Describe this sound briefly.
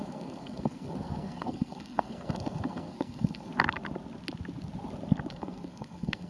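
Underwater recording: a continuous muffled rumble of water, with irregular sharp clicks and knocks scattered through it.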